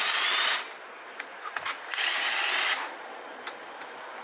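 Ryobi cordless impact wrench undoing the main bearing cap bolts on a Mitsubishi 4D56U diesel engine block. It runs in three bursts: about a second at the start, another just after two seconds in, and a short one near the end.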